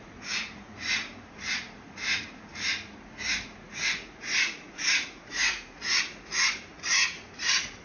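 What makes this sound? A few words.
hill myna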